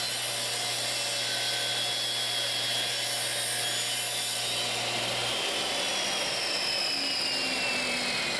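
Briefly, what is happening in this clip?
DeWalt miter saw motor spinning up to a high whine and cutting through wooden picture-frame moulding, its pitch sagging slowly under load.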